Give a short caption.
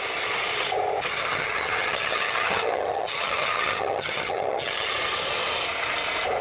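A remote-control Tiger I model tank's electric drive motors and gearboxes run with a continuous rasping, grinding whir as its tracks work through wet grass.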